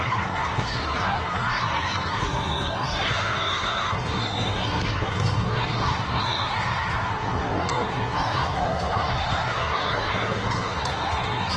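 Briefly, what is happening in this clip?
Echoing din of a large hall full of indoor volleyball games: players calling and shouting, with scattered sharp thuds of balls being struck and bouncing, over a steady crowd murmur.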